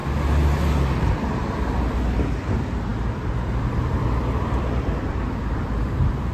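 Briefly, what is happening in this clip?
Steady city street traffic noise from cars on the road alongside.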